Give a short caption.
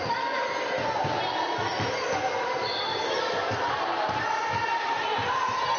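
A basketball bouncing repeatedly on a wooden court floor during play, with many short knocks throughout, echoing in a large sports hall.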